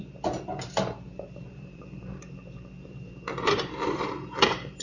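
Aluminium pressure cooker lid being handled and set onto the pot: a few light metal clicks in the first second, then a run of clinking and scraping metal on metal from about three and a half seconds in.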